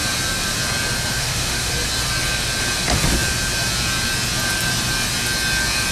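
Steady big-store room noise: a low ventilation and refrigeration hum with a few faint steady high whines. A brief thump about two and a half seconds in.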